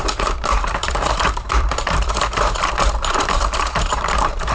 Sound effects > Objects / House appliances
TOYMisc-Blue Snowball Microphone, CU Rock Em' Sock Em' Robots, Being Played Nicholas Judy TDC
Rock Em' Sock Em' Robots being played.
Blue-brand, Blue-Snowball, foley, play, rock-em-sock-em-robots, toy